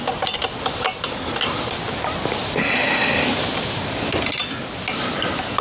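Scattered clicks and light knocks of a Stihl chainsaw being handled while its engine is off, with a brief rustle about two and a half seconds in.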